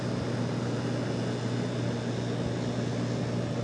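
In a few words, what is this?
machine hum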